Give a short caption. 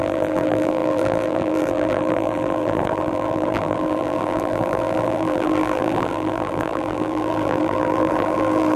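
Engine of a moving vehicle droning at a steady cruising speed, holding a constant pitch, with wind rushing past.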